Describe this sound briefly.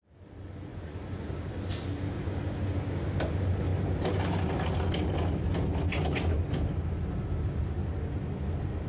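Sydney Trains V-set intercity electric train rolling slowly.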